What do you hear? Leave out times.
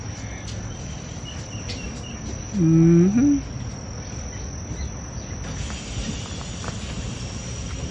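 Crickets or similar insects trilling in one steady high note.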